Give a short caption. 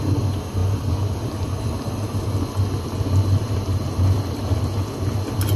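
Thick tomato-based stew bubbling at a simmer in an open enamel pot, over a low steady hum, with a few sharp clicks scattered through.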